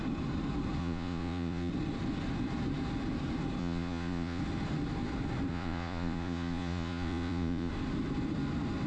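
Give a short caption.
Sur Ron Light Bee electric dirt bike being ridden: its electric motor and drivetrain whine over a constant rushing noise.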